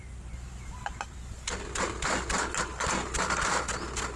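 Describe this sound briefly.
Stone pestle pounding garlic and chilies in a heavy stone mortar.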